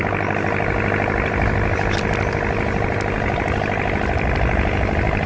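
A boat motor idling with a steady drone, and a sudden louder burst of sound right at the end.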